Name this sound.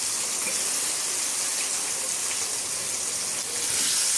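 frying food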